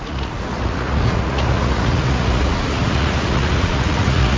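Steady rush of a large river's flowing water, with a low rumble underneath.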